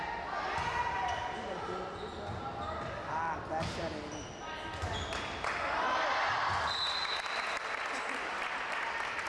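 Volleyball rally in a large gym: sharp hits of the ball, short sneaker squeaks on the hardwood floor, and spectators' voices and shouts, swelling about five and a half seconds in.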